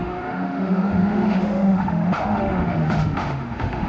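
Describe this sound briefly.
Fiat Uno Turbo's turbocharged four-cylinder engine revving up and falling back over and over as the car is driven hard through slalom gates.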